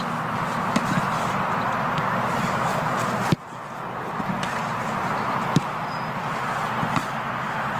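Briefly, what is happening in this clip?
A football being kicked.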